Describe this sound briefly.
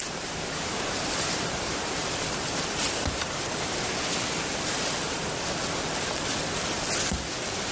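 Steady rain hissing on a wet forest floor.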